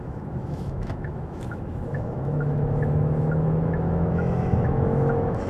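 A 3.5-litre turbocharged V6 with electric supercharger, heard from inside the cabin as the car accelerates: under the road rumble, a low, steady engine drone swells about two seconds in and holds. The build comes after a noticeable delay, a lag put down as much to the transmission as to the engine.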